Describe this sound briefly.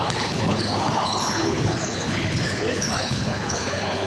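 A basketball being dribbled and bounced on a wooden gym floor, with indistinct voices of players and onlookers echoing in a large sports hall.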